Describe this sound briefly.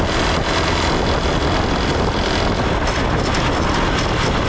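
Honda Super Cub C125's 125cc single-cylinder engine and exhaust running steadily as the bike is ridden, with wind buffeting the microphone.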